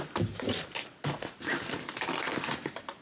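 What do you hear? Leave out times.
Toiletries and their plastic packaging rustling, crinkling and knocking together as they are packed into a backpack, in irregular bursts.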